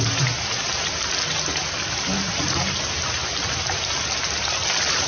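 Steady rainfall, an even hiss with scattered drops ticking.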